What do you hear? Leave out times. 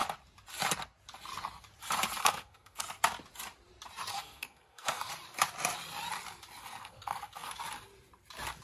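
Toy RC stunt car's small electric motors whirring in short stop-start bursts as it drives, spins and flips over a hard stone floor, with its plastic body and wheels knocking and clattering now and then.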